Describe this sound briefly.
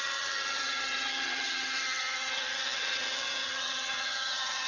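Thunder Tiger Raptor 50 nitro RC helicopter in flight: its .50-size two-stroke glow engine and rotor make a steady whine of several tones together.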